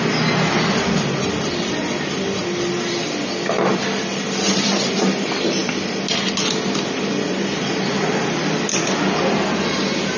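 A fishing reel being wiped and handled: a few light clicks and knocks with a brief rubbing sound, over a steady low hum.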